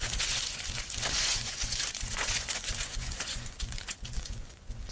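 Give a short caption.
Doves flying in and landing on leaf litter: wing flaps and rustling of dry leaves.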